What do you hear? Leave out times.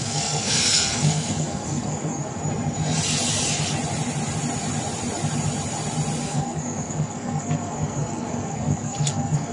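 Water poured from a plastic measuring jug into a pot on a lit gas burner, splashing in a few short spells, over a steady low hum and hiss.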